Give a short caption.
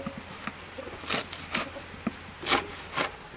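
Fresh green herbs being torn apart by hand and their stems snapped over a metal tray.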